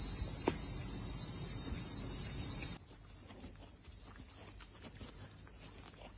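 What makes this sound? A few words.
insects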